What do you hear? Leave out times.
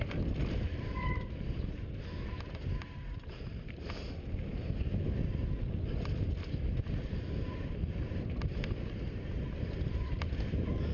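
Mountain bike descending a rocky singletrack: wind rumbling on the camera microphone, with the bike rattling and knocking over rocks and roots. Short squeaks come a few times, in small clusters.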